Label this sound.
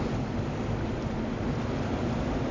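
river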